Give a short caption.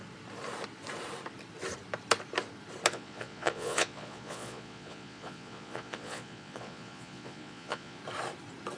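Small wooden blocks and triangular wooden pieces clacking and knocking against each other and a wooden bench top as they are picked up and set down, in irregular bunches of quick clicks.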